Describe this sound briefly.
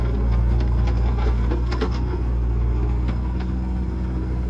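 Diesel engines running steadily: a JCB 3DX backhoe loader working its arm, with tractors idling alongside.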